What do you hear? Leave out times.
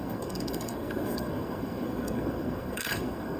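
A few light clicks from a toy tow truck model being handled.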